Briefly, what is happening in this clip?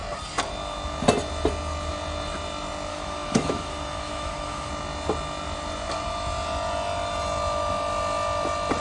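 Electric log splitter's 240V motor and hydraulic pump running with a steady whine.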